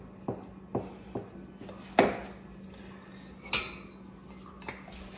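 Wooden spoon stirring thick rice pudding in a metal pot, knocking lightly against the pot and the wire strainer: soft taps about two a second at first, then a louder knock about two seconds in and another near four seconds. A faint steady hum runs underneath.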